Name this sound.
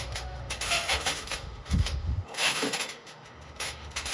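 swing set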